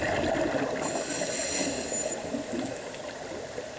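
Underwater scuba breathing through a regulator: a gurgle of exhaled bubbles, then a hissing inhalation with a thin whistle from about one to two seconds in.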